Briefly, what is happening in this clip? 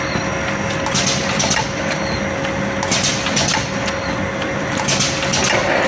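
Automatic sachet filling and sealing machine for cappuccino and chocolate powder running.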